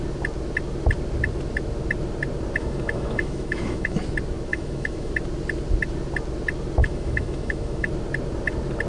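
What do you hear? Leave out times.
Low steady rumble of a car interior.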